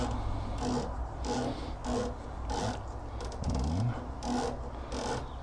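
Turret of a Discovery Optics 4.5-18x44 rifle scope being twisted by hand during a box test, a rasping rub roughly every half second to second. A short rising squeak comes about three and a half seconds in.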